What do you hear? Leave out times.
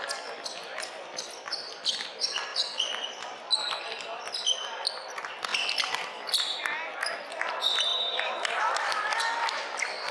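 Basketball bouncing repeatedly on a hardwood court in a large echoing hall.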